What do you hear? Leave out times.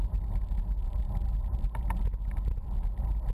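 Wind buffeting the microphone of a camera on a moving bicycle: a steady, loud, low rush, with a few faint clicks.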